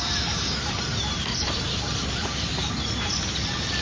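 Steady outdoor rural background of crickets chirring, with a few faint short high chirps over it.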